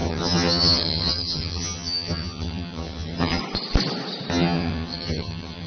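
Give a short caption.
A basketball bouncing on a gym floor during play.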